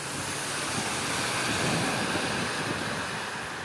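Vehicles driving past on a flooded, rain-wet road: a hiss of tyres through water swells to a peak about halfway and fades away.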